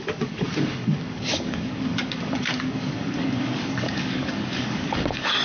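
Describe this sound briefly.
Clicks and knocks from a hotel room door's lever handle and latch as the door is worked.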